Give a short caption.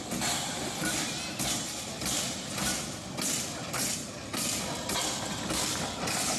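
Trevithick 1802 replica single-cylinder steam locomotive running under steam.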